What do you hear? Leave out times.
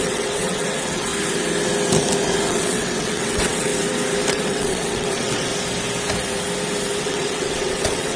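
iRobot Roomba e5 robot vacuum running on hard tile floor: a steady whir from its motor and brushes with a constant hum, and a few brief ticks now and then.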